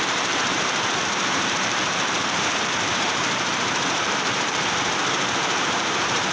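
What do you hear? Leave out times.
Multi-head computerized embroidery machine running, its row of needle heads stitching together in a steady, unbroken mechanical noise.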